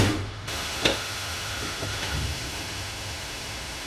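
A plastic bag rustles briefly at the start. Then a steady hiss follows, the gas burners under a kettle and teapot, with a single light click about a second in.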